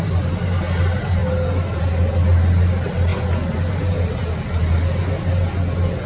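Diesel engines of Komatsu PC210 hydraulic crawler excavators running while they dig: a steady low drone that swells a little about two and a half seconds in.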